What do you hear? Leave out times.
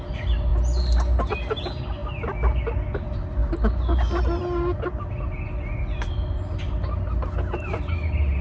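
Young backyard hens clucking softly and giving many short, falling chirps as they perch and settle, with a low rumble coming and going underneath.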